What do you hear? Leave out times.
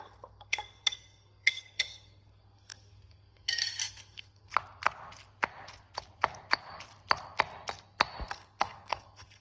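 Granite pestle pounding raw meat into a garlic and shallot paste in a granite mortar. A few spaced strokes come first.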